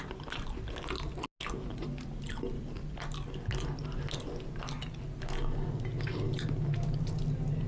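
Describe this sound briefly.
Close-miked eating by hand: chewing and biting, with wet squishes and sharp clicks as fingers mix basmati rice into oily mutton curry on a steel plate. A steady low hum runs underneath for part of it.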